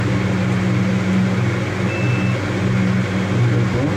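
Steady low machine hum with a faint hiss behind it, and a short high beep about two seconds in.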